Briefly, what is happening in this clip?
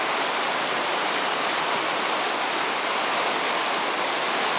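Fast mountain stream rushing steadily, a continuous even sound of running water.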